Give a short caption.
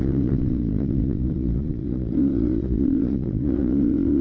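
Dirt bike engine heard up close from on the bike as it is raced along a trail, its pitch rising and falling over and over as the throttle is opened and closed through the turns.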